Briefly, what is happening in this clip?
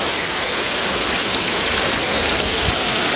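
Steady splashing of water from stone fountain spouts pouring into a pond, an even hiss throughout.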